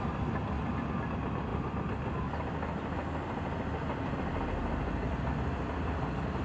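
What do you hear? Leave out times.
Heavy diesel earthmoving machinery running steadily under load, a dense, loud engine noise with a thin high whine that rises and falls.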